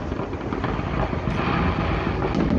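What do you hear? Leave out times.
Fireworks display: a dense, continuous patter of shell bursts and crackling over a steady rumble.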